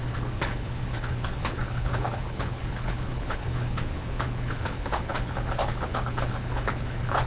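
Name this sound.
twisty puzzle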